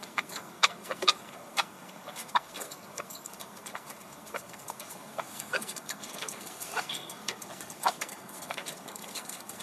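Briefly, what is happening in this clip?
Red-legged partridges pecking feed from a bowl.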